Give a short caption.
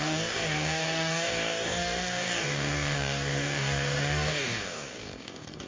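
Husqvarna two-stroke chainsaw cutting through a fallen branch in about five bursts of full throttle.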